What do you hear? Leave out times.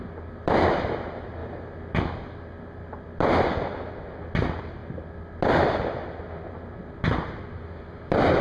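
Aerial fireworks bursting in a rapid series.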